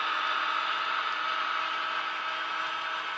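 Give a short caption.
Diesel engine sound of a Class 251 Blue Pullman, played by the N gauge model's sound decoder through its small onboard speaker as the train runs. It is a steady engine note that fades gradually as the train moves away.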